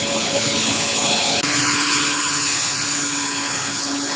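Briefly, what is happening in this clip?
Cordless 36-volt battery pressure washer running under load, a steady motor-and-pump whine with the hiss of its water jet spraying onto an air conditioner's fan and coil.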